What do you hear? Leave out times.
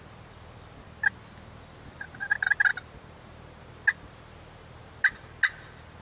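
Wild turkeys calling close by.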